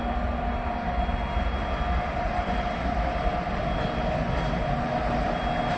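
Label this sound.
locomotive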